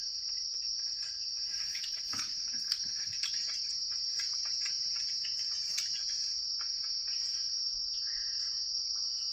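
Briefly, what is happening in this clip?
Steady high-pitched chorus of night insects, likely crickets, without a break. Faint small sounds of hand-eating from a metal bowl sit underneath.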